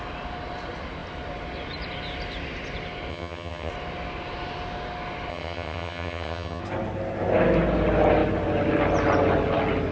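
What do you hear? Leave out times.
A distant propeller aircraft droning steadily over the airfield.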